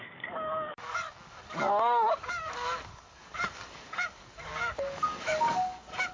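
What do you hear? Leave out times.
Canada goose honking and clucking.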